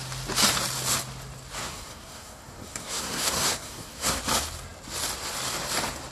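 Black plastic sheeting rustling and crinkling in irregular bursts as it is pulled off a pallet of plastic tubs, the loudest burst about half a second in, with a low steady hum underneath.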